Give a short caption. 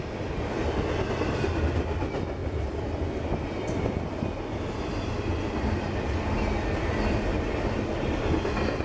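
CSX double-stack container train's well cars rolling past close by: a steady, loud rumble of steel wheels on the rails, with a few sharp clicks now and then.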